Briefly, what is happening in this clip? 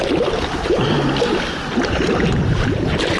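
Lake water splashing and sloshing against a rock shoreline as hands lower a fish back into the water, in irregular short splashes over a low wind rumble on the microphone.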